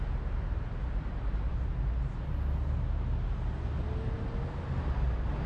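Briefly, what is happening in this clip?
Steady wind rumble and road noise from riding an electric scooter through city traffic.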